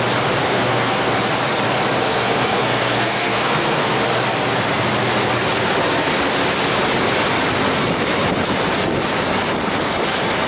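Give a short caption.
Steady rush of wind buffeting the microphone and water rushing past the hull of a glacier cruise boat under way.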